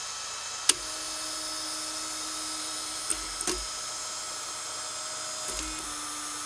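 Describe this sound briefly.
RigidBot 3D printer, fitted with an upgraded idler, running with a steady high fan whine.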